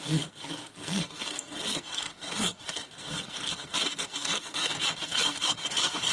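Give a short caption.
Hand saw cutting through a log, fast back-and-forth strokes of the blade in wood.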